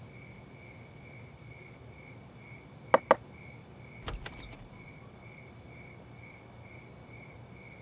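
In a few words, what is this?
door knock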